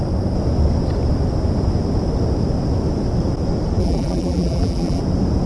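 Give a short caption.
Steady low rumble of wind on the microphone over open water.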